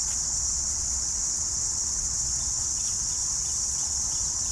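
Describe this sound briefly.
Steady, high-pitched insect chorus over a low rumble of distant traffic. Brief vehicle horn toots and a few short bird chirps come through now and then.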